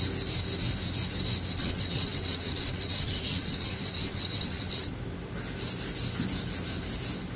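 Paper stub (tortillon) rubbed quickly back and forth over charcoal on drawing paper to smear and blend it: a faint rubbing hiss at about five strokes a second, with a short pause about five seconds in, stopping just before the end.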